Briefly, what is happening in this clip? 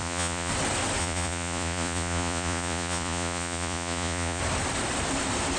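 Steady rush of water churning in a moving tour boat's wake, with a faint low engine hum coming and going underneath.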